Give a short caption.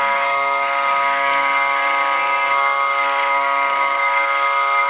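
Sandblasting in a blast cabinet: a steady hiss from the blast.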